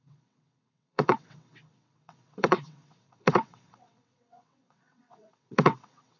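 Computer mouse clicked four times, sharp single clicks spaced a second or more apart, close to the microphone.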